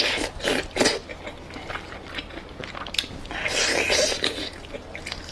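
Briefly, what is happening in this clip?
Close-miked eating of braised chicken.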